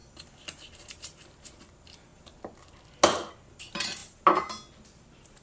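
Kitchen utensils and dishes being handled at the counter: scattered light clicks and clinks, with a sharp louder knock about two and a half seconds in and two more a second or so later.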